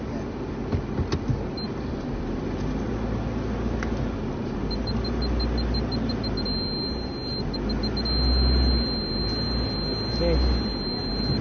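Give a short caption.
Car engine running while reversing slowly on a dirt track, heard inside the cabin, its low rumble swelling now and then.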